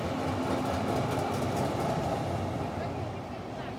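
A Zurich city tram passing close by, its running noise swelling and then easing off as it goes past, with light clicking from the wheels on the rails midway.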